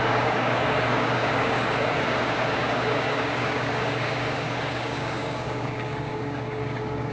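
Repaired Sears Kenmore stackable washer running its spin and pump-out: a steady motor hum under the whir of the spinning tub and water. It runs quietly, the sign that the earlier racket has been fixed; the whir thins out about five and a half seconds in.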